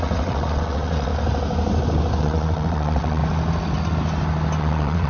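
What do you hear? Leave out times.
Tractor engine running steadily under load while pulling a plough.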